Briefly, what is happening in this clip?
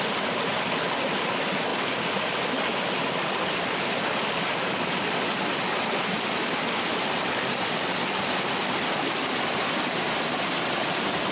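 Steady rush of water from a flowing creek.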